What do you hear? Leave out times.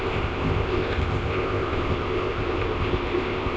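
Steady rush of wind over the microphone of a camera on a road bike riding at speed, with road and tyre noise underneath.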